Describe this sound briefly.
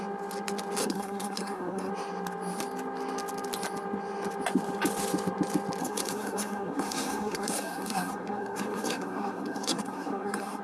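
Hands peeling stickers off a sheet and pressing them onto a paper planner page: small scattered paper rustles, taps and crinkles.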